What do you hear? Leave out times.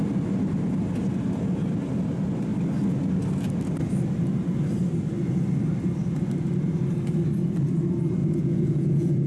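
Steady airliner cabin noise in cruise flight: a constant low rumble heard from inside the passenger cabin.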